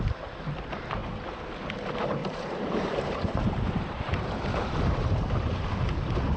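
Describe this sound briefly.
Wind gusting on the microphone, a low rumble over the wash of sea water.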